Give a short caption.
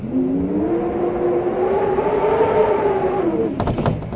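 Blizzard wind howling in gusts.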